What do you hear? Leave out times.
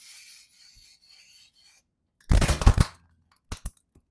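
Hard plastic toys cracking and crunching under a boot sole: a run of sharp snaps.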